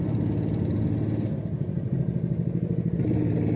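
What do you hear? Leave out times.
Go-kart engines running. One kart's engine pulls away and fades as it drives off.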